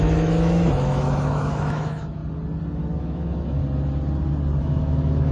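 Car engine pulling at full throttle in a street roll race, heard from inside a moving car, with a gear change about half a second in and the pitch then climbing slowly again.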